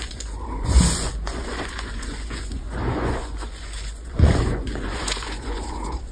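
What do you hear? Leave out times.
Hands squeezing, pressing and patting crushed soft gym chalk dusted with baby powder: soft, irregular crunching and rustling of the powder, with a few louder pats and crunches spread through.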